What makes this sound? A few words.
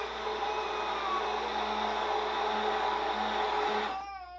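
stick blender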